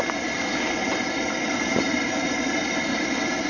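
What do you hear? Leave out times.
Coleman two-burner dual-fuel camp stove burning on high under a coffee percolator, making a steady, even noise with a few faint ticks; the water is heating but not yet perking.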